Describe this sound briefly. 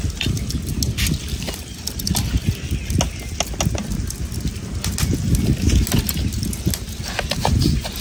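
Steel cleaver chopping red chili peppers on a wooden chopping board: irregular sharp knocks of the blade on the wood, with a low rumble underneath.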